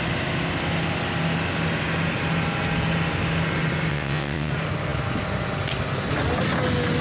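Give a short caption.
Hydraulic excavator's diesel engine running steadily.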